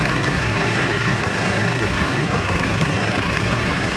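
A vehicle engine running steadily with road noise, heard from inside the moving vehicle.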